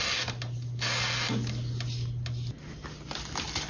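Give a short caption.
Kitchen handling sounds while dry ingredients are prepared: clinks and knocks of a glass mixing bowl, metal mesh sieve and measuring utensils, with rustling as flour goes into the sieve.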